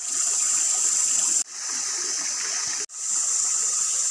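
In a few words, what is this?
stream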